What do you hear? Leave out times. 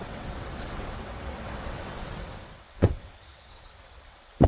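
Foley of a body being hauled out of a closet and rolled up in a rug.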